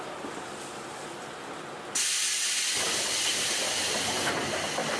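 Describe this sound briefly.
Inside an old Sotetsu 7000 series electric train car as it comes to a stand at a station.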